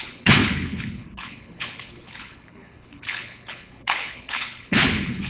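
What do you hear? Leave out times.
Cadets of an armed drill team working their drill rifles in unison: a series of sharp slaps and clicks of hands on the rifles.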